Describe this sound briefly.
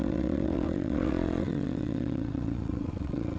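Suzuki DR-Z400SM supermoto's single-cylinder four-stroke engine running steadily while riding a dirt trail, its pitch rising and falling with the throttle.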